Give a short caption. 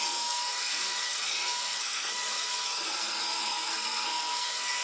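Electric belt sander, clamped upside down as a bench sander, running with a steady motor whine.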